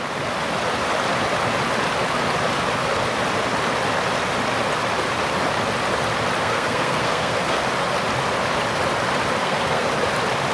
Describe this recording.
Streams, Zoom H2n MS+XY +Sptial Audio